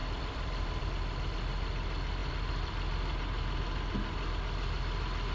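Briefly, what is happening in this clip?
Heavy truck's diesel engine idling steadily, with a faint constant whine over the low drone.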